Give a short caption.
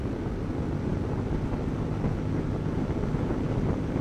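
Ducati Monster S4's V-twin engine running at steady road speed, heard close up from the radiator cap, mixed with constant wind and road rush.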